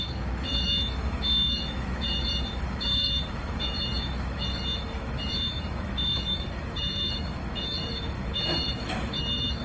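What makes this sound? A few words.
reversing beeper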